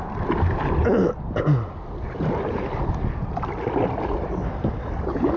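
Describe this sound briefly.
Paddles dipping and splashing in river water around an inflatable kayak, with wind rumbling on the microphone throughout.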